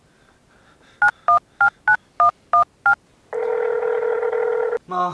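Touch-tone phone keypad dialing a number: seven short two-tone beeps in quick, even succession. A steady ringing tone of the outgoing call follows for about a second and a half, and a voice comes in near the end.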